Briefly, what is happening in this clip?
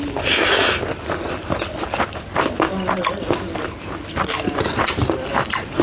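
A person chewing and biting food close to the microphone, with many short crisp crunches and mouth clicks.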